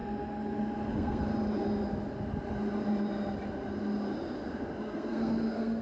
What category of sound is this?
Sound effects > Vehicles